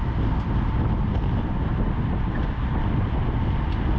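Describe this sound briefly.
Steady rush of wind and road noise on a GoPro carried on a racing bicycle at speed, with a thin, steady high tone running through it.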